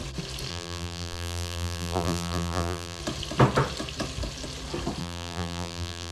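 Sliced sausage sizzling in oil in a pot, with a steady hiss and a scatter of ticks and clicks from dry instant rice poured from a cardboard box into a plastic cup.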